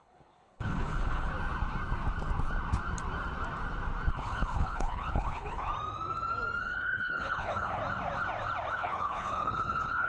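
Emergency-vehicle sirens on a city street, starting about half a second in: first a fast warbling yelp, then two slow wails that each rise and fall. A loud low rumble of street noise runs underneath.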